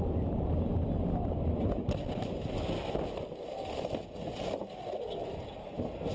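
A stripped, roll-caged car running hard, heard from inside the cabin, with a heavy low rumble. About two seconds in a sharp bang cuts in. The rumble then gives way to a rougher, quieter noise of rattles and knocks.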